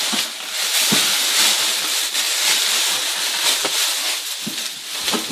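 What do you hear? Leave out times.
Plastic sheeting and fiberglass insulation rustling and crackling as they are pulled and torn down from between ceiling joists.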